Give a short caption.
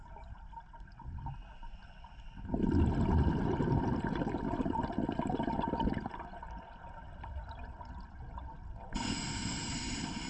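A scuba diver breathing slowly underwater, three full breaths.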